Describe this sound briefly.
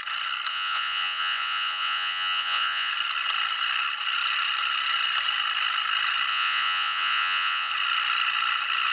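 A sharpening stone stroked along a knife blade clamped in a guided rod sharpener: a continuous high scraping with a steady ringing from the blade.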